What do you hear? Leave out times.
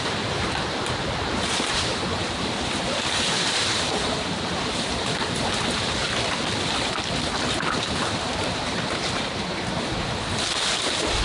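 Rustling and footsteps through dry leaf litter and bamboo undergrowth on a slope, over a steady forest hiss.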